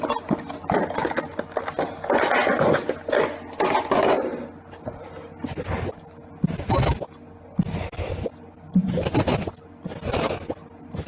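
Plastic packaging clicks and rustles as a small mouse-squeak predator call for foxes is handled. Then the call is blown in six loud, very high-pitched squeaks about a second apart, each held steady for under a second, imitating a mouse's squeak to lure a fox.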